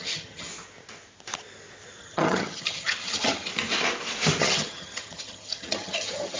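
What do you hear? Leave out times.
Pug puppy scrabbling about in a cardboard box: irregular rustling, scratching and knocking of paws and body against the cardboard.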